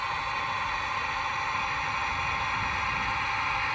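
Factory-fitted DCC sound of a Bachmann Class 66 model locomotive: the diesel engine sound running steadily through the model's small speaker as the train rolls along.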